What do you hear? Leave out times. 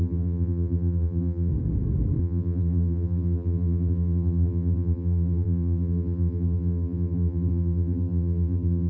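Cabin noise of a flydubai Boeing 737 at takeoff power, heard from a window seat over the wing: a steady low rumble of the engines and rushing air through the takeoff roll, liftoff and climb, with a faint steady whine above it.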